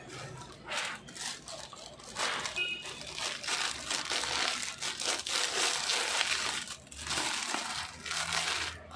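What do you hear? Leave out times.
Plastic packaging crinkling as it is handled.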